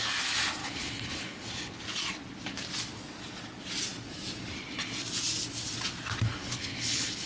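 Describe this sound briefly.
Stiff paper colour swatch cards handled by hand: papery rustling and sliding as they are flipped through and shuffled, with sharp card flicks now and then.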